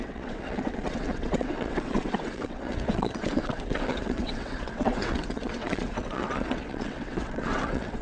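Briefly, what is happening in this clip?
Mountain bike riding over a rocky, loose-stone trail: tyres crunching and knocking over rocks while the bike rattles and clatters in a steady, uneven patter of small knocks.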